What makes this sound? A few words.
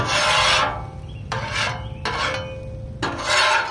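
griddle scraper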